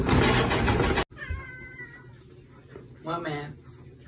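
A cat meows: a faint falling call just after a second in, then a clearer, louder meow near the end. Before that, a burst of loud scuffling noise cuts off suddenly a little over a second in.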